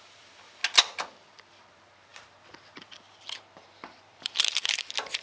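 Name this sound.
plastic packet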